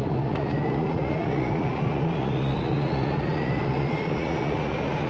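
Allison T56 turboprop engines of a C-130 Hercules running, a steady loud engine noise with high whines that rise slowly in pitch as the propellers speed up.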